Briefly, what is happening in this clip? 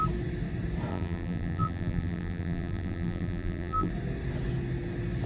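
2023 Genesis G90 cabin.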